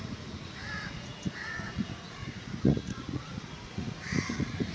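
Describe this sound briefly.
Crows cawing over and over.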